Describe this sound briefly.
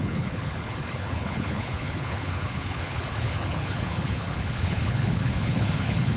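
Boeing 737-800's CFM56-7B turbofan engines at takeoff power during the takeoff roll.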